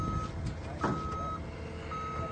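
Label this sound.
backup alarm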